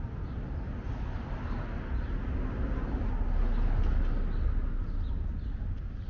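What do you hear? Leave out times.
Outdoor residential street ambience.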